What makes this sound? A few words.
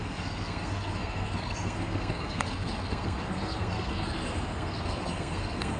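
diesel locomotive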